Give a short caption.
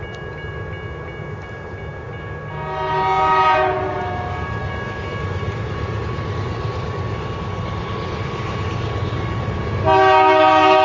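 Freight train locomotive blowing its multi-chime air horn.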